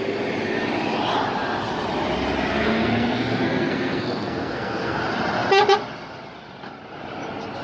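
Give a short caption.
Heavy trucks driving past one after another, their diesel engines rising in pitch as they pull through.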